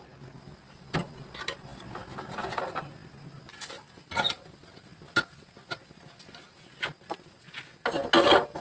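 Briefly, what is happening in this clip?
Irregular knocks, taps and clatter of a bent bamboo cage frame and metal tools being handled on a sheet-metal bench top.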